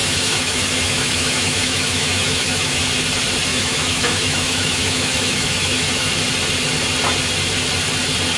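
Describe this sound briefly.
Beef and julienned pepper, carrot and bamboo-shoot stir-fry sizzling steadily in an iron wok on low heat, with a steady low hum underneath and a few faint ticks.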